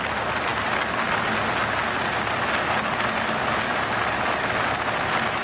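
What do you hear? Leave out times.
Cessna 182 Skylane in flight, heard from inside the cockpit: the single piston engine, propeller and rushing air make a steady, even drone that stays constant throughout.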